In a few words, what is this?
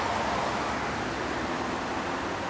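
traffic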